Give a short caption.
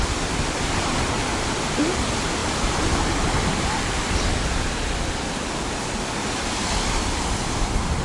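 Baltic Sea surf, waves breaking on the shore in a steady rush, with wind rumbling on the microphone.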